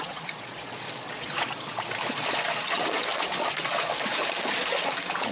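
A dog splashing and paddling about in shallow stream water: irregular sloshes and splashes that grow busier and louder about halfway through.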